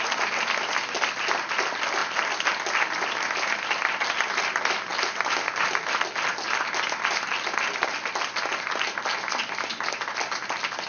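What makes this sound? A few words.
applause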